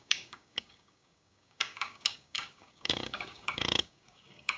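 Small plastic toy construction vehicles clicking and knocking on a glass tabletop as they are moved and set down, in separate knocks with a short rattle about three seconds in.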